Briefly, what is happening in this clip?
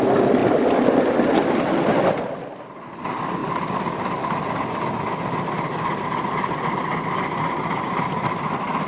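Ride-on live-steam miniature of the Danish F-class tank locomotive F 444 running, with steam and exhaust noise throughout.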